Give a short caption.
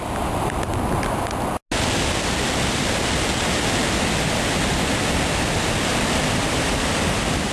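Typhoon floodwater surging down a swollen river in churning rapids: a loud, steady rush of water.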